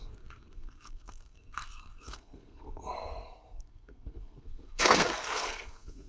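Scattered clicks and rustling as a small fish and jig are handled in an aluminium jon boat, then a splash about five seconds in as the fish goes back into the pond beside the boat.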